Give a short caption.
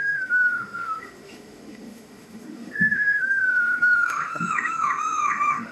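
Dog whining in a series of high, falling whines.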